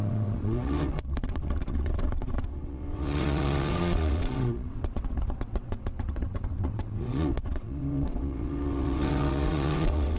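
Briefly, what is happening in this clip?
BMW 328i's turbocharged N20 four-cylinder exhaust through a catless downpipe and the stock valved catback, heard at the twin tailpipes while driving. Several pulls rise in pitch and step down at each upshift. Between them the note falls away off throttle, with crackles on the overrun.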